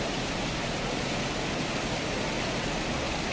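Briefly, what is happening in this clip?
Steady rushing water noise from heavy monsoon rain and runoff, even throughout with no distinct events.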